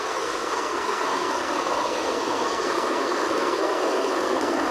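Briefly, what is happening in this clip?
A G-scale model steam locomotive's sound system sounding its whistle.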